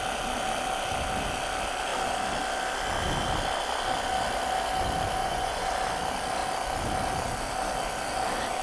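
Cordless battery pressure washer running, its pump motor giving a steady whine over the hiss of the water jet as it sprays. It cuts off sharply near the end when the trigger is released.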